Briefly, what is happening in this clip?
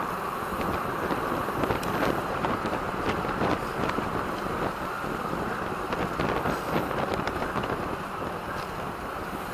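Steady rush of wind over the microphone of a camera carried on a road bike at race speed, with a few sharp clicks scattered through it.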